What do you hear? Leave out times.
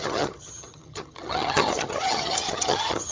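Axial SCX10 Deadbolt RC rock crawler's electric motor and geared drivetrain whining in irregular stop-and-start bursts as the truck crawls over rocks.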